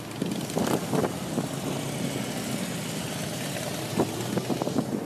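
Cruiser motorcycle engine running at a steady low pitch close by, mixed with road and traffic noise.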